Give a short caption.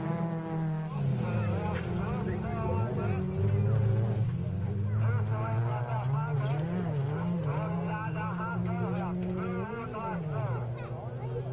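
Several folkrace cars' engines racing flat out, revving and changing gear so that their pitch keeps climbing and dropping, several engines overlapping.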